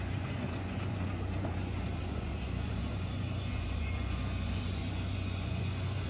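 Steady low drone of heavy machinery running, with a constant low hum and no sudden events.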